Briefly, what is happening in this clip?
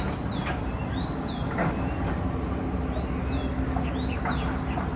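Birds chirping over and over in short high calls, over a steady low hum of construction machinery.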